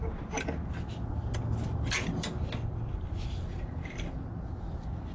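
Small clicks, taps and rubbing of plastic and metal parts handled by hand while an inverter generator's carburetor and choke linkage are fitted back together. The clicks come irregularly, over a low steady hum.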